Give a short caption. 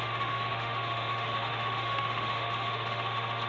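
Motor scooter engine running steadily at cruising speed, a constant loud drone over a rush of road and wind noise.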